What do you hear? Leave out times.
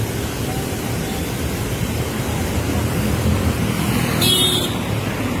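Road traffic: a steady rumble of cars and motorcycles, swelling and fading as single vehicles pass.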